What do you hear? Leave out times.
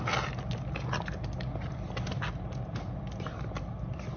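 A wooden spatula stirring thick chili beans in a heavy pot: a few short, wet stirring sounds spread through, over a steady low hum.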